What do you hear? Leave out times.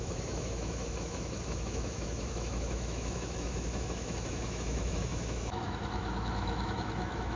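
Bizon combine harvester running while barley pours from its unloading auger into a steel trailer, a steady hiss of grain over the engine.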